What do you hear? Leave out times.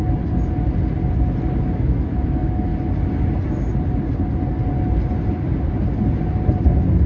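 Steady low rumble of a truck's engine and tyres at motorway speed, heard from inside the cab, with a faint steady whine running through it. A few louder bumps come through now and then.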